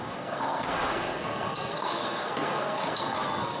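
A wallball rally: the small rubber ball is smacked by hand and rebounds off the wall and the wooden floor, about four sharp hits spread unevenly over the few seconds. Each hit echoes in a large hall.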